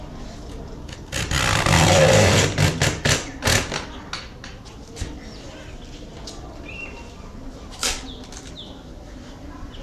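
PoCo PC 400 hand-lever tender coconut cutting machine: the lever blade is pulled through a green coconut's husk in one loud cut lasting about a second and a half. Several sharp knocks of the blade and lever follow, with a few fainter clicks later.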